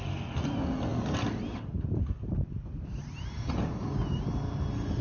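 Milwaukee M18 cordless drills driving self-drilling screws into corrugated metal roofing sheets: short rising motor whines with sharp knocks on the sheet metal.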